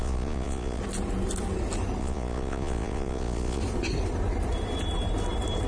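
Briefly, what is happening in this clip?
Eating rice and fish curry by hand: fingers squishing and mixing the rice and curry on a steel plate, with scattered light clicks and taps against the plate, and mouth sounds of chewing. A steady low hum runs underneath.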